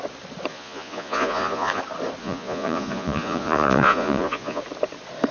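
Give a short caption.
Underwater sound picked up through a camera housing.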